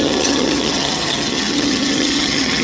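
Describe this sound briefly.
Minitrix V160 N-scale model diesel locomotives in double traction running along the track: a steady whirr of small electric motors and wheels rolling on the rails.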